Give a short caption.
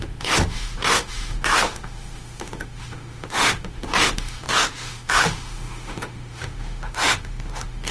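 Clear plastic shrink-wrap being torn off trading card boxes in many short, quick rips, with cardboard boxes rubbing and being handled.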